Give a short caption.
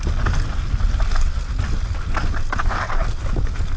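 Mountain bike descending a rough enduro trail: a steady low rumble of wind and tyres on dirt and rock, with frequent knocks and rattles from the bike jolting over bumps.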